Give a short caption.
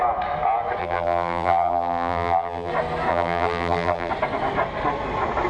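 Formula 1 cars' engines running on the circuit, a high engine note rising and falling in pitch as cars pass, over a steady rumble.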